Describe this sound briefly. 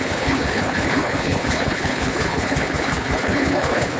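Generator engine running steadily with an even low throb.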